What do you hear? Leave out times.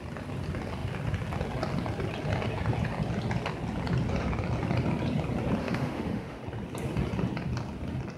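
Swollen, muddy floodwater rushing and churning over a ledge: a loud, steady rushing noise with a low rumble.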